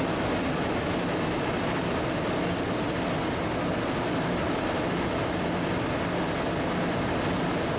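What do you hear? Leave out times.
A fast-moving loaded rock freight train passing on the rails: a loud, steady rolling noise of its cars' wheels.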